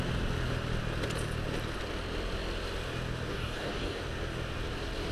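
Motorcycle engine running steadily while riding, over an even haze of road noise.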